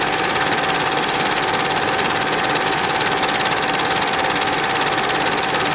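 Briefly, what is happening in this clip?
Cine film projector running steadily: an even mechanical whirr with a constant hum and hiss, the noise of the projector's mechanism picked up while the silent film was transferred.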